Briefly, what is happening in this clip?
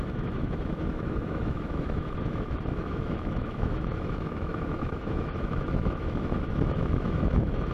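Motorcycle engine running at a steady highway cruise, with wind rushing over the rider's microphone and a faint steady whine.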